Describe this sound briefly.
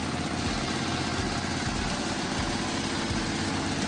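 Walk-behind tractor's single-cylinder engine running steadily, with an even low-pitched pulse.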